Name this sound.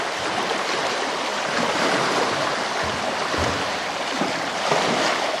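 waves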